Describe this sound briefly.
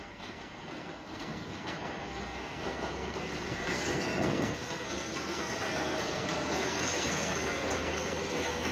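R188 subway trains rolling on steel rails.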